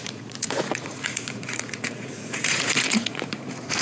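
Paper and tissue-paper wrapping being handled and crinkled while a small gift is unwrapped: scattered sharp crackles, a few louder ones about three seconds in, and denser crinkling starting near the end.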